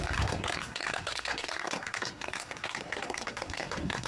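A small group of people applauding, a dense run of individual hand claps that starts suddenly and goes on throughout.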